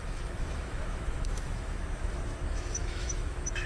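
Outdoor ambience: a steady low rumble, with faint, evenly spaced high chirps, about three a second, in the last second and a half.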